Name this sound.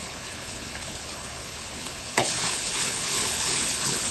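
wok frying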